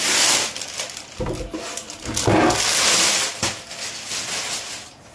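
Handling noise as the record player is moved about: rustling, with one knock about two and a half seconds in that is the loudest sound, and a few small clicks.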